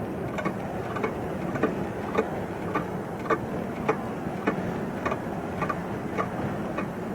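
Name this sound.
ticking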